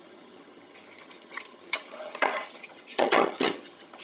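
Handling noise from a small plastic 18650 battery charger and its USB cable being unplugged and set down on a wooden table. A few light clicks are followed by louder clacks about halfway through and a cluster of sharp knocks near the end.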